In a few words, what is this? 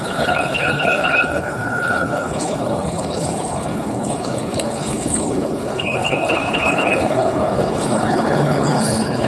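rooster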